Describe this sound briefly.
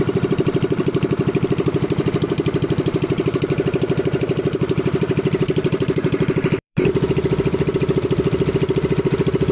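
Engine of a small outrigger fishing boat running steadily at a constant speed, with a rapid even pulse.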